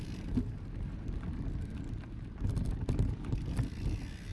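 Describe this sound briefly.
Wind buffeting the microphone of a camera riding along on a mountain bike, a loud low rumble that swells and eases, with light knocks and rattles from the bike underneath.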